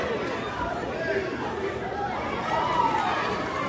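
Crowd of spectators in a hall chattering and calling out, many voices overlapping with none standing out clearly.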